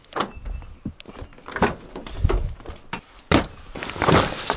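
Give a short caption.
Someone getting into a car: the car door opens and shuts, making several sharp clunks and thuds.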